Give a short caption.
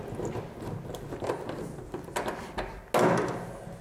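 Hand screwdriver tightening stainless steel bolts through an anodized aluminium mounting plate into a plastic kayak deck: a run of small clicks and scrapes from the tool.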